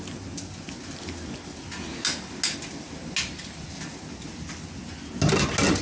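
Metal kitchen tongs clicking and clattering: three sharp clicks in the middle, then a louder double clatter about five and a half seconds in.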